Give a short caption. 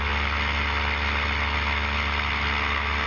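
Paramotor engine and propeller running steadily in flight at cruise throttle.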